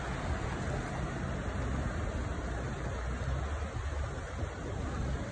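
Steady rushing of water on a flooded street, with a low rumble of traffic moving through the floodwater.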